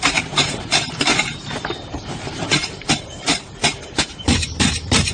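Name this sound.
digging tool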